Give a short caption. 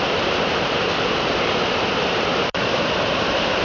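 Floodwater rushing over a road and through a guardrail, a steady, unbroken rush of moving water.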